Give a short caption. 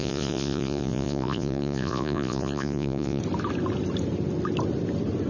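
Water trickling and splashing as a cage fish trap is lifted out of shallow paddy water.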